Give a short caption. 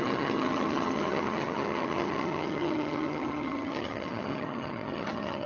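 Sur-Ron X electric dirt bike's motor and chain drive whining while riding, with tyre and wind noise.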